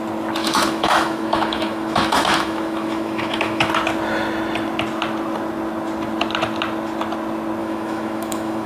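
Typing on a computer keyboard: a run of sharp keystrokes, loudest and busiest in the first few seconds, then sparser, over a steady low hum.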